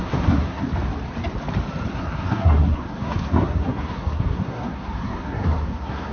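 Water rushing along a log flume channel as the log boat rides through it, with wind on the microphone and a few short low thumps.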